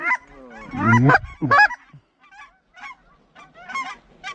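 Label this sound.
goose call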